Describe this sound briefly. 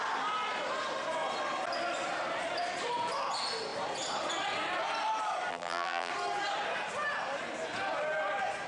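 Basketball bouncing on a hardwood gym floor under constant crowd chatter and shouting that echoes in the hall.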